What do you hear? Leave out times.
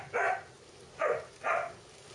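A dog barking repeatedly in quick pairs and triples over the steady hiss of rain.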